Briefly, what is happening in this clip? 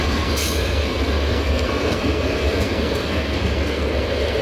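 CFR diesel locomotive 64-1264-2 hauling a passenger train past at low speed, its engine giving a deep steady rumble.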